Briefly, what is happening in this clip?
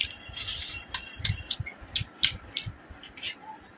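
Fingers mixing and squeezing rice with mashed egg and curry, a run of faint sticky clicks and squishes.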